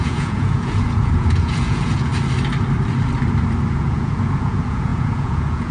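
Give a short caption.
A steady low rumble with a faint hum.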